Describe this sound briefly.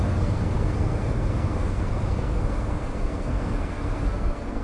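Motorcycle being ridden at a steady speed: engine running with road and wind noise, an even low rumble that holds level without revving up or down.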